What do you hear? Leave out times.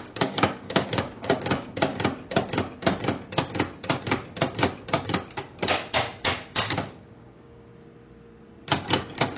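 3D-printed plastic watch escapement ticking as it runs.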